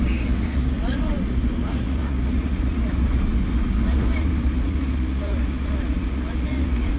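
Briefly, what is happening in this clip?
Steady low rumble of a vehicle driving, heard from inside the cabin, with faint voices underneath.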